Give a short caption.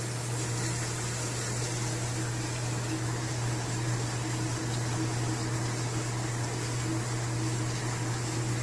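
Champion UH200B commercial undercounter dishwasher running its cycle: a steady low pump hum with water spraying inside the closed cabinet.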